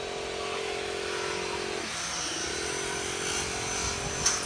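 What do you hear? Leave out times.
Air compressor running steadily, blowing air into newly laid fuel pipes for a pressure and leak test.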